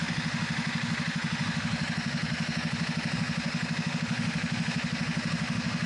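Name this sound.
motorcycle engine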